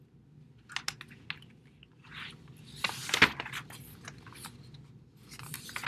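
Scattered clicks, taps and crinkling rustles close to the microphone, the loudest about three and a half seconds in, over a faint low hum.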